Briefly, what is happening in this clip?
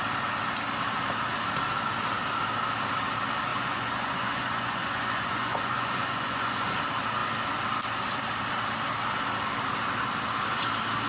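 Steady mechanical hum of a small motor or fan, with a few short sharp knocks of a wooden spoon on the baking pan.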